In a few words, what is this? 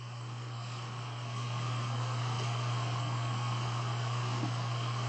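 background hum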